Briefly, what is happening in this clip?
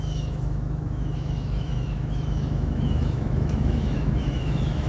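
Flies buzzing close by with a steady low hum, while a high, rapid chirping repeats in the background.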